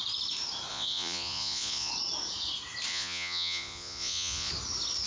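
Birds chirping and singing faintly, a short phrase every second or so, with a low rumble near the end.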